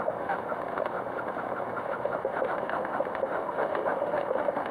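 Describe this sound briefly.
Underwater ambience picked up by a camera under the sea: a fine, continuous crackle of clicks with a faint, wavering hum beneath it.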